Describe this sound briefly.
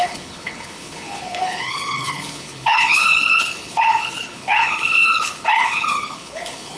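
A 12-week-old Dobermann puppy giving a run of short, high-pitched play yips, more than a dozen, some sliding up or down into whines.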